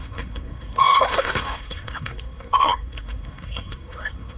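Australian magpies giving several short calls that arch or rise in pitch, with a burst of water splashing about a second in as one bathes in a shallow tub of water.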